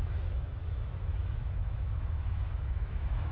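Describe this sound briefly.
Airbus A380's four Rolls-Royce Trent 900 turbofans at takeoff power.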